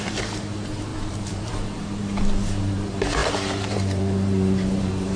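Dry rub being shaken out of a plastic tub onto raw pork ribs: faint patter and small knocks, with one sharp tap of the plastic tub about three seconds in, over a steady low hum.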